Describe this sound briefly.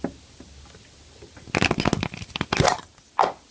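Plastic surprise-egg shells being handled and pried open, and small plastic letter figures set down on a hard table: a run of sharp clicks and knocks.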